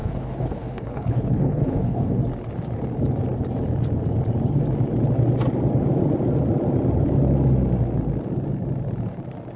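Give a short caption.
Heavy truck's diesel engine running, heard from inside the cab while driving.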